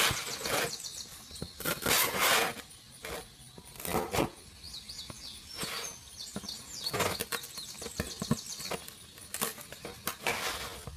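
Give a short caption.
Scissors cutting and hands handling stiff printed card from a model kit: irregular snips, scrapes and rustles of card, with a few sharper clicks.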